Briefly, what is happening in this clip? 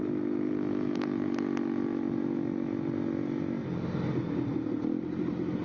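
Bajaj Pulsar NS200 single-cylinder engine running through a replica Akrapovic slip-on exhaust with the dB killer fitted.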